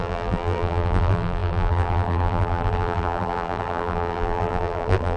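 Riding noise from a bicycle on a city street: wind rumbling on the microphone, with a steady whine throughout and a sharp click about four and a half seconds in.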